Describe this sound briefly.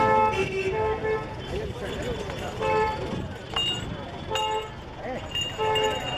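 Busy street traffic with vehicle horns honking several times.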